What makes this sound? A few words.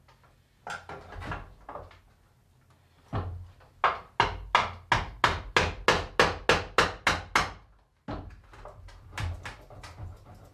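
hammer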